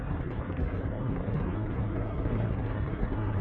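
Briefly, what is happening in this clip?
A moving vehicle: loud, steady engine and rushing noise, with a low hum that comes and goes.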